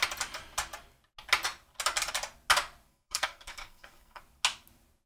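Typing on a computer keyboard: a quick run of keystrokes, then several single key presses spaced about half a second apart.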